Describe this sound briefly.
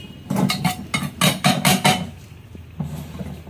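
Kitchen utensils clattering.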